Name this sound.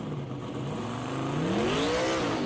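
race car engine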